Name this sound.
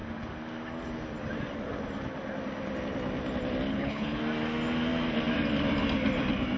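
engine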